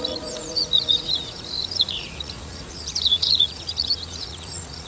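Birds chirping and twittering: many short, quick calls sweeping up and down, over a faint low hum.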